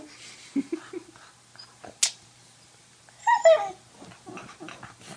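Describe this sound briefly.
Corgi vocalising in protest at being kissed.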